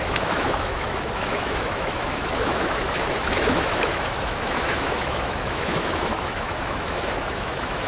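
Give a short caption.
Steady rushing of running water, like a stream or surf, swelling gently now and then.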